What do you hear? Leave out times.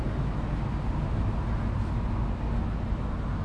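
2019 Ford F-250 pickup's engine idling steadily, a low even hum, with three sharp knocks spread through it.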